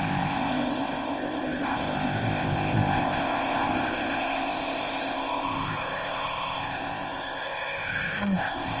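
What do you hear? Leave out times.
50cc two-stroke pocket bike engine revving hard through a lap.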